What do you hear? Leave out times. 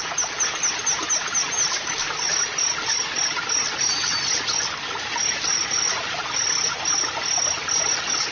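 Steady trickle of running water.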